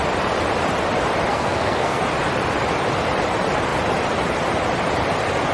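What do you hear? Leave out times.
A rocky stream running over small cascades: a steady, unbroken rush of water.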